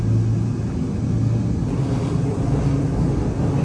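Subway train running, heard from inside the carriage: a steady low rumble with a hum.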